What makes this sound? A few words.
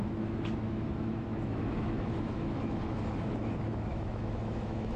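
tractor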